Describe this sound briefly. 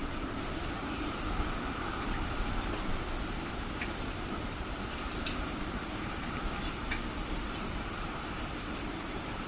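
Stadler Variobahn light-rail tram running along its track, heard from inside the front of the car: a steady low rumble with a few small clinks and rattles.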